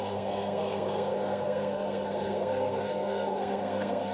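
Şahveli GDM-06 electric food slicing machine running with a steady, even motor hum while it slices chicken breast.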